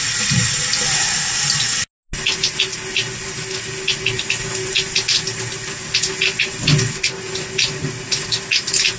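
Thin stream of tap water running steadily into a sink. After a brief cut, water running from a bathtub tap, quieter, with irregular splashing ticks and drips.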